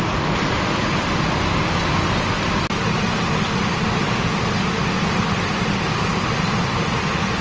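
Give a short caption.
Steady low rumble and hiss of background noise, unchanging throughout, with no distinct events.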